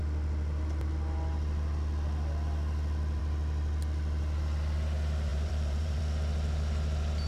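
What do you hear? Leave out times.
A steady, low, engine-like drone.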